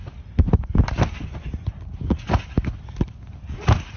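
Trampoline mat thudding under a person bouncing and landing flips: a series of sharp, irregular thumps in small clusters.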